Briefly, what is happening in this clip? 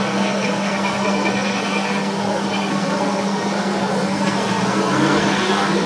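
Boat engine running steadily, a constant low drone with a noisy wash over it.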